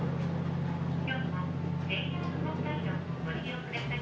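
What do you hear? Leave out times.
Diesel engine of a JR Hokkaido KiHa 54 railcar heard from the driver's cab under power as the train pulls away.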